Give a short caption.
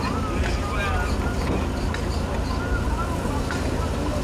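Outdoor roadside ambience.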